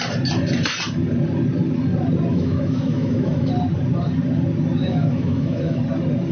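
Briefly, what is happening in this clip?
Steady low roar of a restaurant's commercial wok range.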